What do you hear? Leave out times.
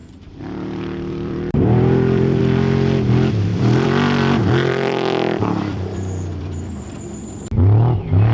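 Trophy Truck race engines revving hard and passing at speed. Pitch climbs and falls through the gears over several separate passes, each starting abruptly.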